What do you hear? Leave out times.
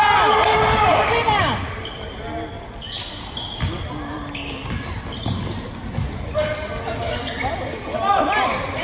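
Basketball game sounds in a gymnasium.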